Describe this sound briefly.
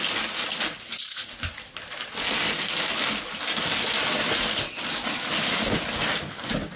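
Plastic bags rustling and crinkling as a boxed toy set is worked out of a grey mailer bag and a black plastic bag.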